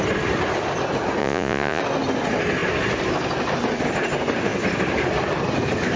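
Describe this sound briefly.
Class M11 (WDG4D) diesel-electric locomotive approaching and passing.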